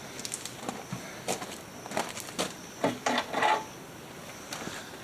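A scatter of light knocks and clicks as a section of downspout is handled and set upright on the ground, loudest a little past the middle.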